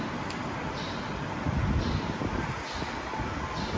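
Steady noise of a large hall, a constant hum-like haze with no clear voices, and a louder low rumble about two seconds in.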